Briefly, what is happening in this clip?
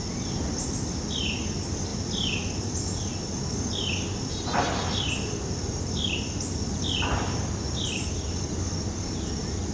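A steady high-pitched insect drone.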